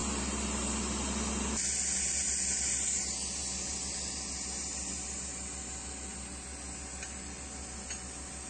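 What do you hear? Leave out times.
Rock drilling rig boring into a rock slope for rock bolts (self-drilling anchors), a steady mechanical din.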